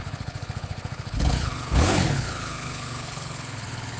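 BMW motorcycle engine running at a steady, pulsing idle just after starting. It is revved twice in quick succession about a second and a half and two seconds in, then settles back to idle.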